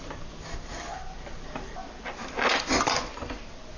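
Hand-cranked steel pasta machine turning, its rollers pressing an inked milk-carton etching plate and paper through as a makeshift printing press. A louder papery rustle comes about two and a half seconds in, as the sheet comes through.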